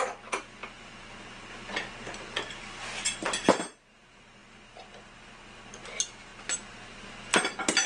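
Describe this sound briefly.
Hammer blows bending the narrow aluminium tabs of a fuel-tank baffle over the edge of a clamped wooden board: a dozen or so irregular knocks with metallic clinks, over a faint steady low hum.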